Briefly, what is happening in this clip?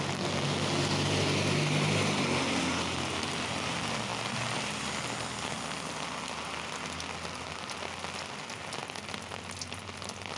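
Heavy rain falling steadily, with many separate drop hits.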